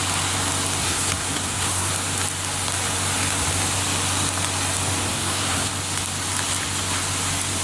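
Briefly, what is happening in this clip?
Thin oiled dough discs frying on a hot pan: a steady soft sizzle with faint scattered crackles, over a low steady hum.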